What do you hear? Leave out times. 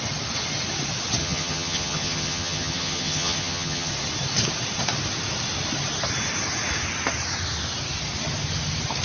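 Steady patter of rain falling around an open bamboo hut, with light clicks and rustles of handling.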